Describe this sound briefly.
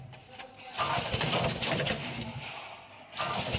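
Automatic vertical pouch packing machine running through its bagging cycle.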